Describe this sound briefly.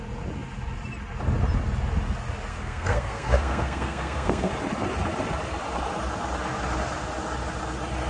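Kubota DC105X combine harvester running at work.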